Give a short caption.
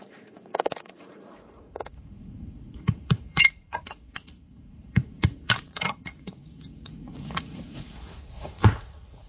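Small axe splitting wood on a chopping block.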